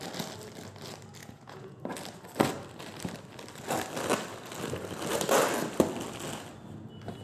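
Plastic courier mailer bag crinkling and crackling as it is pulled open and off a cardboard box, in irregular bursts with a couple of sharp snaps; it quietens near the end.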